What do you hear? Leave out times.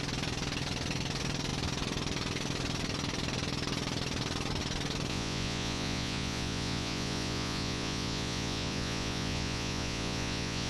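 Motorized outrigger boat's engine running steadily, its even drone constant throughout, under the rush and splash of choppy water along the hull and outriggers.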